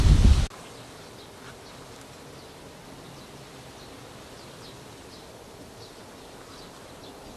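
A loud rush of wind buffeting the microphone, cutting off abruptly under a second in. Then faint garden ambience with small birds chirping softly and repeatedly.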